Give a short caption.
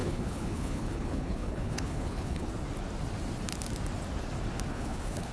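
Steady low rumbling noise like wind buffeting a microphone, with a few faint scattered clicks.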